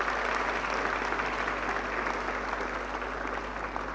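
An audience applauding, many hands clapping steadily and easing off a little toward the end.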